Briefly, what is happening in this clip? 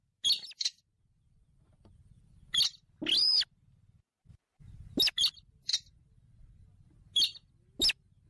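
Buff-banded rail (weris / sintaran sawah) calling over and over, a lure-call recording.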